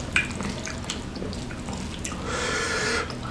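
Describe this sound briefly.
Rice soaked in beef gulai curry sauce being squished and mixed by hand on a plate, a steady run of small wet clicks and squelches.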